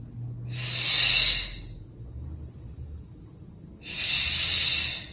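A woman breathing hard with exertion while holding a single-leg glute bridge: two long, airy breaths about three seconds apart.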